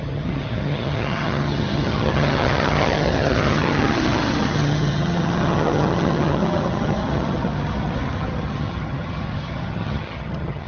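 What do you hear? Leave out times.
Convair 580 air tanker's two Allison turboprop engines and propellers passing low and close overhead.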